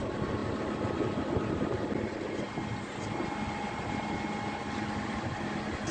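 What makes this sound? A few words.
tractor engine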